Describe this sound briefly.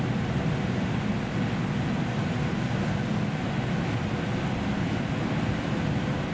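Cabin running noise of a JR Central 313-series electric train, heard inside motor car KuMoHa 313-5006 while under way: a steady rumble of wheels on rail and running gear, with faint steady tones over it.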